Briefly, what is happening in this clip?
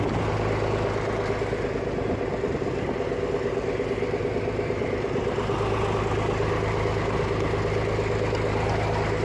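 A tractor's diesel engine idling steadily.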